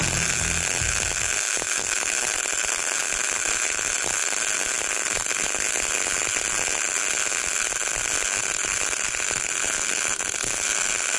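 CO2 semi-automatic (MIG) welding arc with solid wire, running at about 160 amps on a vertical fillet weld in steel plate. It gives a steady crackling hiss throughout. At this current the weld penetrates deep and the bead overlaps, which the welder judges far too hot for a 5 mm leg.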